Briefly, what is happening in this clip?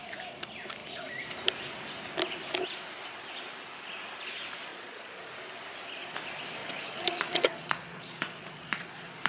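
Footsteps crunching and crackling on dry fallen bamboo leaves.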